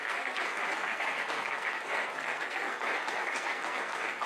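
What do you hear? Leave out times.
Audience applause.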